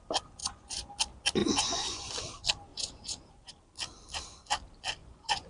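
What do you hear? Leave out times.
Scales being scraped off a whiting with a hand scaler.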